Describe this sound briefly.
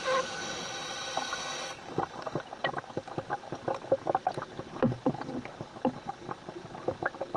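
Scuba diver breathing underwater through a regulator: four slow breaths, each a loud rush of exhaled bubbles paired with a hissing, whistling regulator draw, with faint crackling between breaths.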